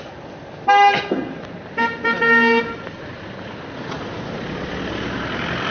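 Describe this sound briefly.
Car horns tooting.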